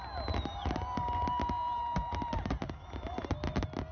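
Fireworks display in a dense barrage: rapid, overlapping bangs and crackling from aerial shells bursting, mixed with steady and gliding whistles.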